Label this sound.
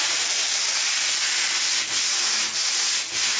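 sandpaper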